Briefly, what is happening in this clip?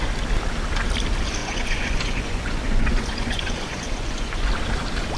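Canoe paddle strokes in still swamp water.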